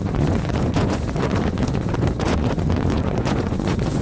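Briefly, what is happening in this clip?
Gale-force wind of more than 60 knots buffeting the microphone: a loud, unbroken rush of wind noise, heaviest in the low end, with constant gusty buffets.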